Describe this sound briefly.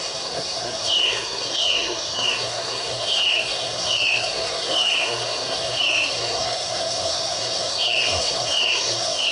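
Rainforest ambience.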